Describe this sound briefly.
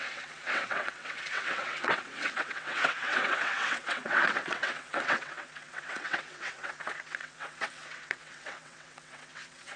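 African elephant moving right up against the microphone.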